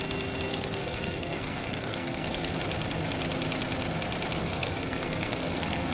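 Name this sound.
machinery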